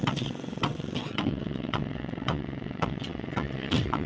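An engine running steadily, with sharp short knocks about twice a second.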